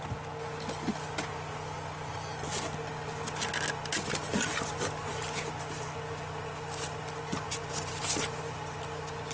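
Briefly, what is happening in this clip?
Cardboard box and paper packaging being handled.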